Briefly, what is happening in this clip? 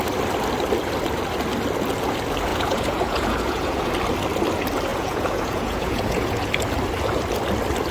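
Shallow river water rippling and gurgling steadily over rocks and around a boulder.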